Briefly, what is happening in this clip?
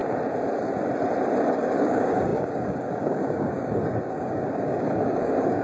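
Longboard wheels rolling over rough asphalt: a continuous, steady rumble.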